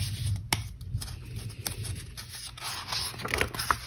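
Pages of a paper picture book being turned by hand: faint rustling of paper with a few soft ticks.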